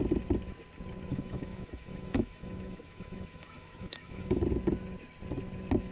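Computer mouse clicks and keyboard key taps picked up by a desk microphone: a few separate sharp clicks, the loudest about two and five and a half seconds in, with soft low knocks between, over a faint steady electrical hum.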